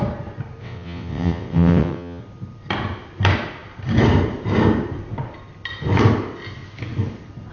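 Slabs of slate clattering and knocking against each other and the walking stick's tip as they are set and shifted around it by hand. About a dozen irregular hard knocks, some close together, thinning out in the last second.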